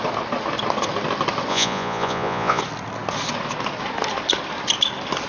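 A tennis ball giving a few sharp pops off racket strings and court, with two close pairs of hits near the middle.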